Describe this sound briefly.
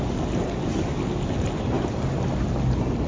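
Wind rushing over the microphone above the sound of open sea water, with a faint low hum that comes and goes.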